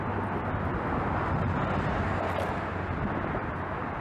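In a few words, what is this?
traffic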